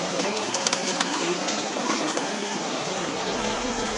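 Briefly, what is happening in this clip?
Steady rush of fast-flowing creek water running through a riffle around the wading angler.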